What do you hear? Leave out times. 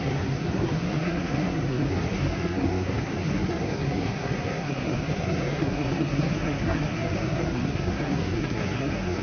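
Car of a 1975 KONE inclined traction elevator travelling along its inclined track: a steady rumble of rolling and running machinery with a steady low hum.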